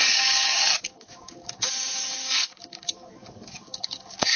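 Cordless power ratchet running in short bursts of about a second each, three times, spinning bolts out of a Subaru EJ205 engine as it is torn down.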